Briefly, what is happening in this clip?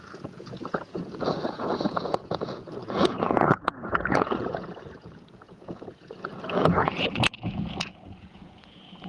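Churning river water and bubbles heard through a camera held underwater on a capsized kayak: a muffled rush full of small crackles and pops.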